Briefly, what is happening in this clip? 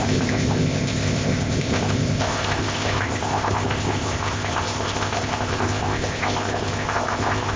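Food cooking on a stove: liquid bubbling and crackling steadily over a low steady hum, with the sound changing abruptly a few times as if cut between short clips.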